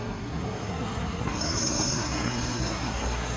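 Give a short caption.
City street traffic noise: a steady low rumble of passing vehicles.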